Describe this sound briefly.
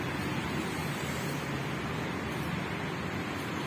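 City road traffic: a steady hum of car engines and tyres.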